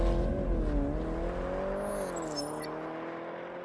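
Car engine sound with a gently wavering pitch, fading away steadily.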